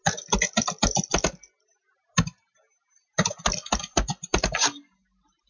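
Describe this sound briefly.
Typing on a computer keyboard.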